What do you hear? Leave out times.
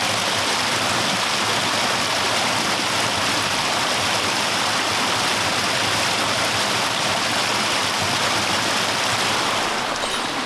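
Small creek waterfall pouring over logs and rocks, a steady rush of water.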